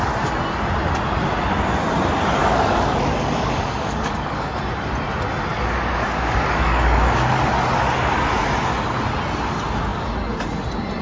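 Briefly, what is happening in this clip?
Road traffic on a busy multi-lane street.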